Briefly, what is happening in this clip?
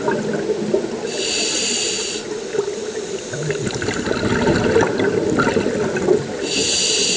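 Scuba divers breathing through regulators underwater: a steady crackle and bubbling of exhaled bubbles.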